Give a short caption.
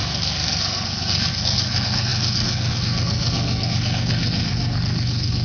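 Slow BNSF freight train rolling past: steady rumble of steel wheels on the rails under loaded tank cars.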